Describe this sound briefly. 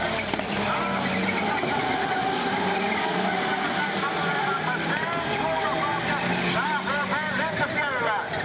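Rallycross cars' engines running hard at race pace, with a voice over them.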